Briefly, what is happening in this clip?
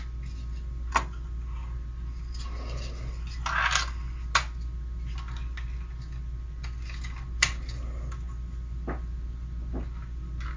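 Scattered light clicks and knocks of hard plastic parts being handled: a projector lamp fan and its housing being fitted back into an open projector chassis by hand.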